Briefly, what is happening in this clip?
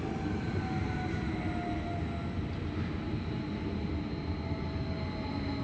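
Stadler KISS double-decker electric multiple unit rolling into the station and slowing, a steady rumble of wheels on rail with several thin whining tones slowly falling in pitch.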